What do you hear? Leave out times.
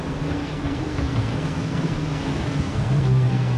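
Several jet ski engines racing at once, their overlapping pitches rising and falling as they rev up and ease off.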